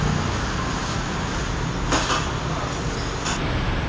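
Steady city traffic rumble, with a short clatter about two seconds in and another about three and a half seconds in.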